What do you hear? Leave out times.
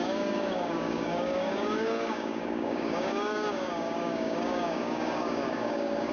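Chainsaw running and cutting wood, its engine pitch rising and falling repeatedly as it works under load.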